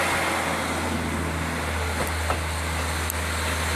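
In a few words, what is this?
diesel railcar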